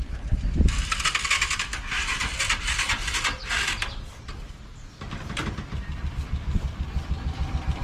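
Motorcycle engine being cranked over in a steady pulsing rhythm without catching, with a rhythmic hiss from about a half to four and a half seconds in. It will not start even with spark present and fuel in the cylinder; the cause is clogged carburetor idle and main jets.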